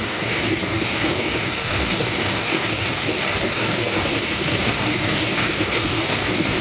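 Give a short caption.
Top-loading washing machine churning its load in soapy water, the basket whirling and the water swirling and splashing over the machine's motor.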